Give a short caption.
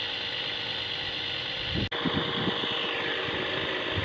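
Sound module of an RC Volvo EC480DL excavator playing a simulated diesel engine.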